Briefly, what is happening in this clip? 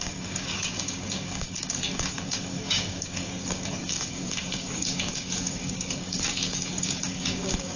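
Cumin and fenugreek seeds frying in hot oil in an iron kadhai for a tadka: a steady sizzle with rapid, irregular popping and crackling, over a faint steady low hum.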